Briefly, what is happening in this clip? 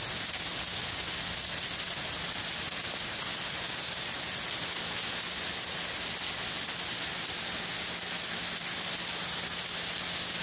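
Heavy rain pouring steadily onto wet pavement, an even unbroken hiss, with a steady low hum underneath.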